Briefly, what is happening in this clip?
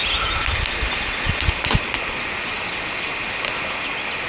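Woman working out with a steel mace.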